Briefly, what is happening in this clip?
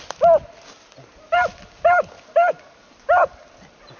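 A lone beagle giving tongue on a trail.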